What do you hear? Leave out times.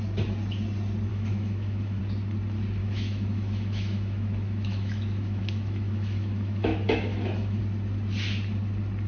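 Tomato sauce sizzling in a stainless steel frying pan on a gas burner, with scattered crackles and a wooden spoon now and then scraping and knocking against the pan, over a steady low hum.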